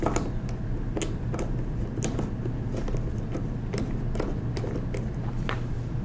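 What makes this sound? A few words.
screwdriver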